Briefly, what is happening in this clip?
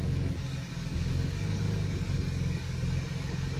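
Turbocharged L28 straight-six of a 1977 Datsun 280Z running through a 3-inch exhaust, with revs rising and falling repeatedly as the car is driven slowly.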